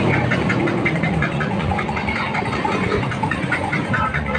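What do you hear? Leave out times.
Busy street-stall ambience.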